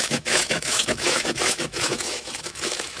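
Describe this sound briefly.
Hands squeezing and kneading slime, giving rapid trains of crackling pops and squelches.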